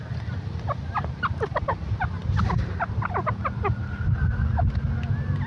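Grey francolin (teetar) giving a run of soft, short, downward-slurred call notes, several a second, for about three seconds. A low rumble runs underneath, with one thump near the middle.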